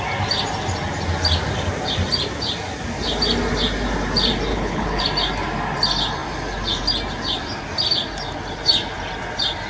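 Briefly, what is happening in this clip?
Egyptian goose gosling peeping.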